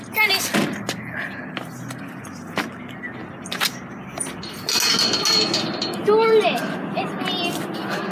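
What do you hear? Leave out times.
Scattered faint children's calls and shouts with rubbing and knocking from a handheld camera being moved around.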